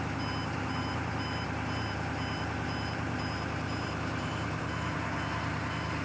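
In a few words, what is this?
truck engine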